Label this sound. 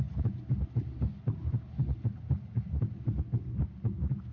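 heartbeat pulse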